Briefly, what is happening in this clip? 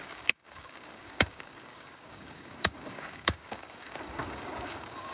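A knife chopping goat head meat on a wooden stump.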